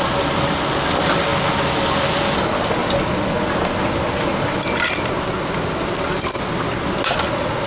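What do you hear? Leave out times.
A metal spoon scrapes and clinks against a large steel wok and bowl as a dry stir-fry of anchovies is mixed and scooped, with scattered sharp knocks over a steady kitchen hum.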